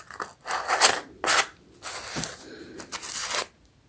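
Foam packing peanuts and plastic bags crunching and rustling as a hand digs through a packed box, in several short bursts.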